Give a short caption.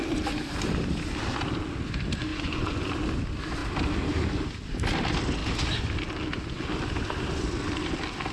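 Wind buffeting the microphone over mountain-bike tyres rolling fast on a dirt trail, with frequent short knocks and rattles from the bike over bumps.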